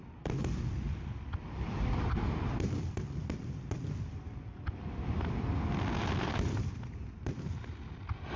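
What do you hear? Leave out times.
Aerial fireworks shells bursting overhead in a rapid, continuous run of sharp bangs, over a rushing, crackling haze of noise.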